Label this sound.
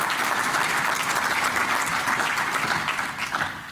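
applause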